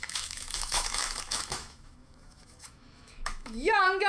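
A foil trading-card pack being torn open and its wrapper crinkling for about two seconds, followed by a few faint clicks of the cards being handled.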